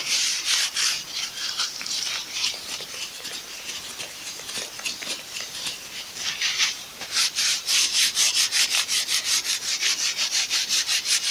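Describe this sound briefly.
Gloved hands rubbing together close to the microphone.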